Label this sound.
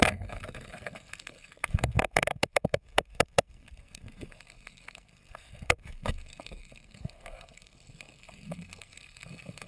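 underwater noise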